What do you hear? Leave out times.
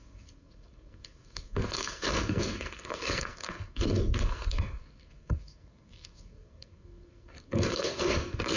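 Glossy slime being pressed, poked and stretched by hand, giving sticky crackling and squishing noises in irregular bursts, with a few short pauses between handlings.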